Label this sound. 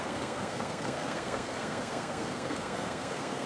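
stream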